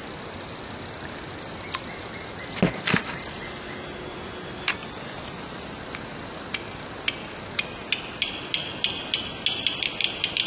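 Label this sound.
insects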